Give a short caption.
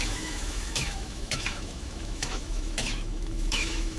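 Metal spatula stirring squid in a steel wok, with repeated irregular scrapes and clacks of metal on metal over a steady sizzle.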